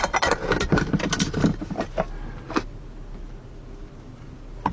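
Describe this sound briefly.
Water poured from a metal mug into an opened can of mixed beans to rinse them, and the wet beans tipped out into a steel pot.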